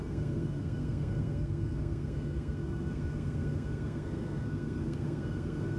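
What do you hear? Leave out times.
Boeing 737-700's CFM56-7B jet engines running at taxi idle, heard from inside the cabin: a steady low rumble with a thin, steady whine above it.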